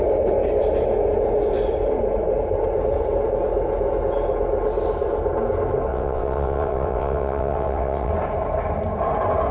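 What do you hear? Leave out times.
Diesel railcar engine sound from a Zimo sound decoder playing through a sound-fitted O gauge Class 128 model's speaker as the model runs along the track.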